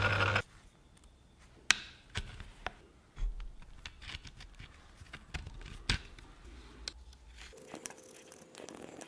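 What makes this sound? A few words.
lathe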